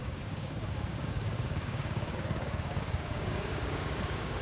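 Motorbike engine running steadily close by, with a constant low, rapidly fluttering rumble and road noise.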